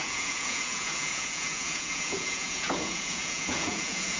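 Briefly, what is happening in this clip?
Vertical band sawmill running steadily with a loud high hiss as logs are fed through the blade on the carriage.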